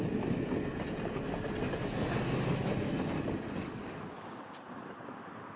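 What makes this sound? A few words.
steam train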